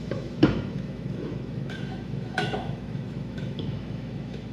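Glass pot lid clinking against the rim of a frying pan as it is set on to cover the dish. A few short clinks, the sharpest about half a second in and another about two seconds later.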